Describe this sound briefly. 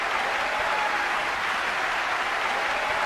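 A large concert audience applauding steadily.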